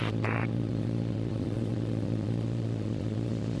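Beechcraft A36 Bonanza's six-cylinder piston engine and propeller droning steadily at cruise power, heard from inside the cabin.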